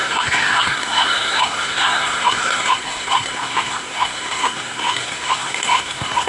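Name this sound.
animal call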